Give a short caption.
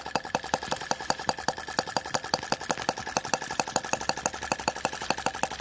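Miniature model engine running steadily with a fast, even beat.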